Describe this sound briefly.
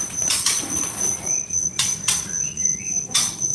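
A cricket chirring steadily and high-pitched. Over it come sharp knocks and rattles from a bamboo bird cage and wing flutters as a white-rumped shama is caught by hand.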